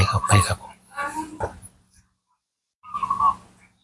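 A man's voice in three short bursts, over a steady low hum.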